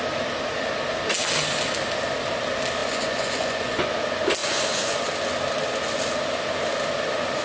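Everlast TIG welder tacking a steel shifter part: a steady hum with two bursts of arc hiss, a short one about one and a half seconds in and a longer one about four and a half seconds in.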